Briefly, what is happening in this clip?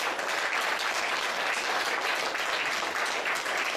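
Applause: many hands clapping steadily.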